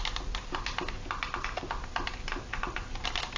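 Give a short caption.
Razer Basilisk V3 gaming mouse clicking as it is handled.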